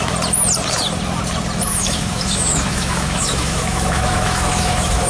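Banded mongoose troop giving scattered short, high-pitched chirps while foraging, over a low steady hum.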